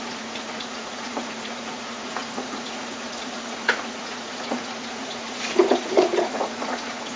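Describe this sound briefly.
French fries frying in olive oil in a small electric deep fryer: a steady, low sizzle, with a few light ticks on top.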